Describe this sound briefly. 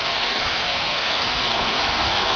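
Low-flow waterfall.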